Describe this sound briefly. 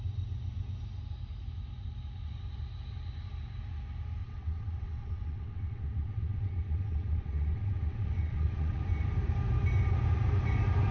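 Norfolk Southern freight train with diesel locomotives passing close by.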